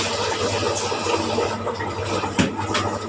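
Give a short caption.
Tap water running into a kitchen sink while dishes are washed, with a few clinks and knocks of crockery and utensils over a steady low hum.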